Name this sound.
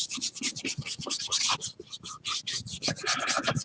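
paintbrush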